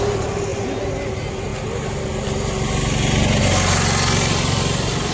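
Road traffic going by, one vehicle's engine and tyre noise swelling to its loudest about three and a half seconds in and then fading.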